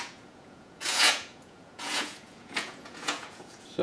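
A Condor El Salvador machete (420HC steel) push-cutting a hand-held sheet of paper: about five short, crisp hissing slices in a row. The edge is cutting cleanly, a sign it is sharp.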